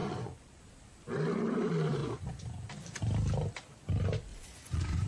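Male lion roaring: two long roars, then three short, deeper grunts. It is a territorial roar, announcing the pride male's location and ownership of the territory to neighbouring prides.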